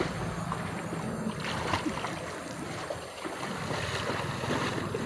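Water splashing and sloshing as a person swims and wades through a muddy pond.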